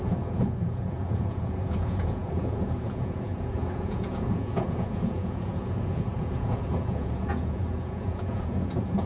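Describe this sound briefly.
Czech Railways class 854 diesel railcar running along the line, heard from the driver's cab: a steady low rumble of engine and wheels on rail.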